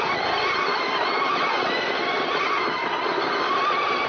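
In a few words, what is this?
vehicle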